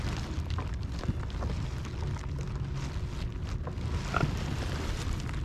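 Wind buffeting the microphone as a steady low rumble, with a few light clicks and knocks scattered through it.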